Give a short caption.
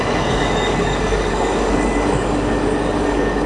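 Washington Metro (WMATA) train running in along the station platform: a steady rolling rumble with thin, high wheel-squeal tones, and a whine that slides in pitch as it slows.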